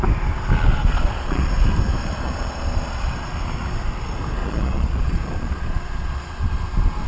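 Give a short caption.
Wind buffeting the microphone, with the faint whine of a Blade 360 CFX electric RC helicopter's motor and rotor flying at low head speed.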